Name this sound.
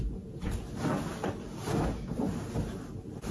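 handling noise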